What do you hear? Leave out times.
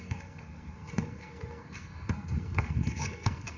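Basketball bounced on an asphalt court, mixed with players' footsteps as they run and shuffle.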